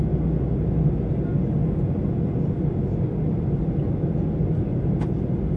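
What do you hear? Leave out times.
Steady low drone inside the cabin of a Boeing 737-800 in flight, made by its CFM56-7B turbofan engines and the airflow over the fuselage. The drone holds even.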